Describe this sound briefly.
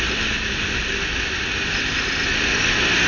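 Wind rushing over a helmet-mounted camera on a Ducati Multistrada 620, swelling and fading with road speed, over the bike's air-cooled L-twin engine.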